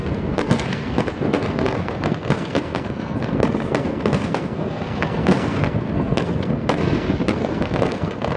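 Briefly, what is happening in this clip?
Aerial fireworks display.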